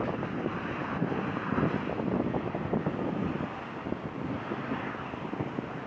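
Wind buffeting the microphone over the engine noise of an Airbus A330-300 airliner's Rolls-Royce Trent 700 jet engines on the runway.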